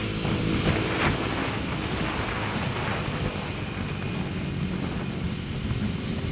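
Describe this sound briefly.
Bajaj Pulsar NS200 single-cylinder engine running at a steady cruise, its pitch drifting slightly with small throttle changes, under a constant rush of wind on the microphone. A few brief knocks stand out.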